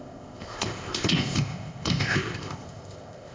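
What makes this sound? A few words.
cigarette rolling machine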